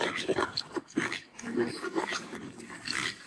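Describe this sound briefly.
Close-up eating sounds: a man chewing and smacking his lips over a mouthful of rice, with short wet clicks. Later, denser scraping and rustling as a utensil stirs and scoops rice in a bowl.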